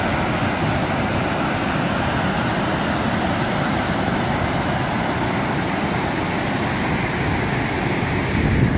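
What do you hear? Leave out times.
DeSoto Falls rushing steadily, a continuous wash of falling water.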